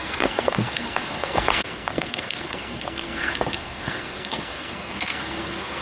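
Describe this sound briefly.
African wild dogs moving about on a dirt track: soft footfalls and scattered sharp clicks over a steady outdoor background.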